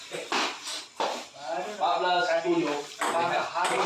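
A few sharp, irregularly spaced clicks of a table tennis ball striking bats and the table, two of them loud, about half a second in and at the very end. Men's voices talk in between.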